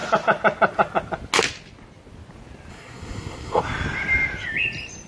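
A man laughing in a quick run of ha-ha-ha bursts, then a single sharp crack about a second in, followed by a faint rustle.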